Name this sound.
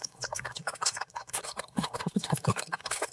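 chewing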